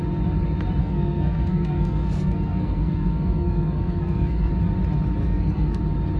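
Cabin noise of an Airbus A320 taxiing after landing: a steady low rumble from the jet engines at idle, with a faint steady whine on top, heard from inside the cabin.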